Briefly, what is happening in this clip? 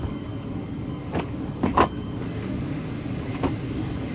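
A few short knocks and bumps as a rolling suitcase is lifted into an SUV's cargo area.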